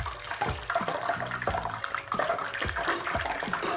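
Besan-battered naan deep-frying in hot oil in a steel kadhai: steady sizzling with frequent crackling pops.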